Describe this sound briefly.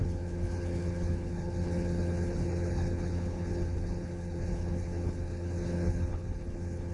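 Outboard motor running steadily at cruising speed, pushing a small boat along; a constant engine drone with no change in pitch.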